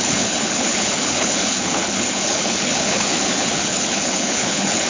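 Steady jet turbine noise from a parked airliner: an even rushing hiss with a thin high-pitched whine on top, holding level without change.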